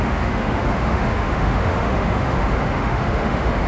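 Steady low outdoor background rumble, even throughout, with no distinct events.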